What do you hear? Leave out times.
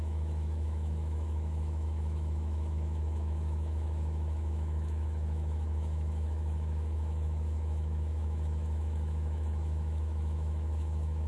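Steady motor drone.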